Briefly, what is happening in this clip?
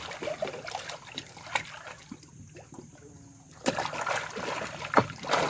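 Water splashing and sloshing in irregular bursts, with a few quieter pauses between them.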